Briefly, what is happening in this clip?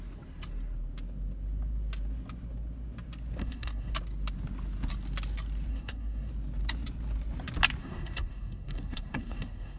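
Jeep driving on a rough trail: a steady low rumble from the engine and tyres, with frequent irregular rattles and clicks.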